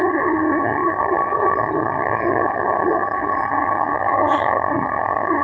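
A steady droning hum holding several fixed pitches, with a couple of brief faint ticks, one near the start and one about four and a half seconds in.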